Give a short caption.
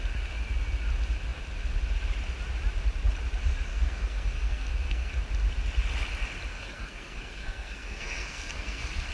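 Wind rumbling on an action camera's microphone, over a faint steady wash of beach ambience: small waves lapping at the shore and distant voices of bathers.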